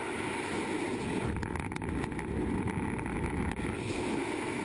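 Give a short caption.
Freefall wind rushing over a helmet-mounted GoPro's microphone: a loud, steady buffeting of air.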